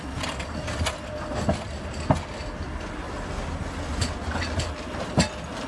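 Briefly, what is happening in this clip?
Class 399 Citylink electric tram-train passing close by and pulling away, with a steady low hum throughout.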